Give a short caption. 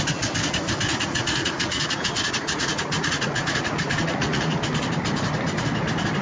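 Ride-on live-steam Pacific (4-6-2) backyard-railway locomotive and its passenger cars running past, a fast rapid clatter of exhaust beats and wheels on the rails over a steady low hum, fading as the train moves away.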